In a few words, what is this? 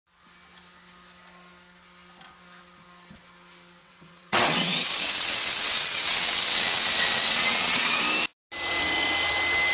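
table saw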